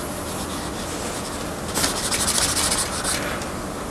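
Red drawing crayon scratching across a paper pad on an easel in quick sketching strokes, with a dense run of rapid hatching strokes about halfway through.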